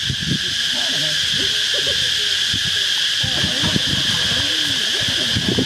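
Steady high-pitched drone of insects, with short, low wavering hoot-like sounds coming and going over it.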